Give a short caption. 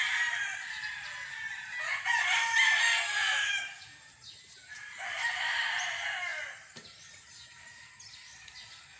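Gamefowl roosters crowing repeatedly.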